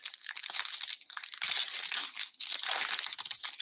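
Foil wrapper of a 2021-22 Upper Deck Ice hockey card pack being torn and crinkled open by hand: a run of crackling and tearing, with a short pause about two and a half seconds in.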